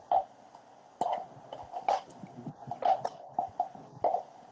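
A knife cutting kernels off an ear of corn held upright in a plastic bowl: an irregular series of sharp knocks and scrapes, roughly one or two a second.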